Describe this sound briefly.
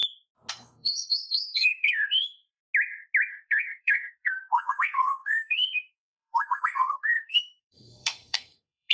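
White-rumped shama singing: a varied string of clear whistled phrases, sliding notes and rapid trills, broken now and then by short runs of sharp clicks.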